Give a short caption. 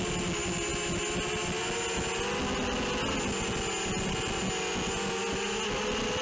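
ZMR180 racing quadcopter's brushless motors whining as it flies, picked up by its onboard camera.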